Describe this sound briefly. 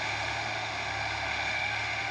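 Swaraj 744 XT tractor's three-cylinder diesel engine running steadily while driving a rotary tiller through the soil.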